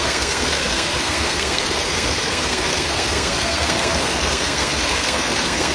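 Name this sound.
stream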